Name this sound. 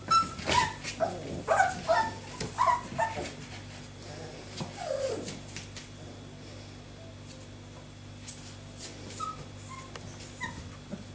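puppy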